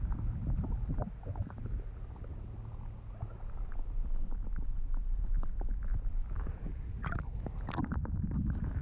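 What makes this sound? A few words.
wind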